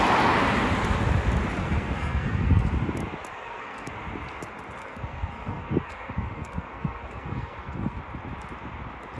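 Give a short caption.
Road traffic passing.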